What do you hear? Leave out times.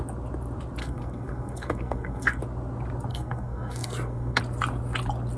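A person chewing and eating curry rice: soft wet chewing with many small, irregular mouth clicks and smacks, over a steady low hum.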